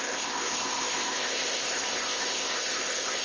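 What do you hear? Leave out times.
Orpat mixer grinder running steadily at speed, its stainless-steel jar grinding whole turmeric into powder: a steady motor whine over a grinding hiss.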